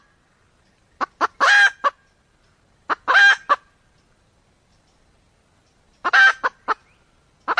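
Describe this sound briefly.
Red junglefowl hen calling.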